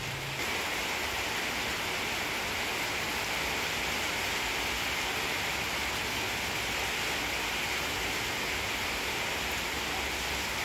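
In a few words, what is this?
hiss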